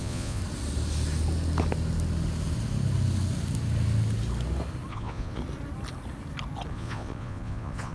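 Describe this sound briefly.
A fly buzzing on and off, over scattered faint crackles from squid grilling on a wire rack over a charcoal fire.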